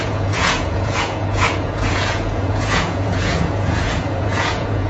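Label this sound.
dog coat rubbing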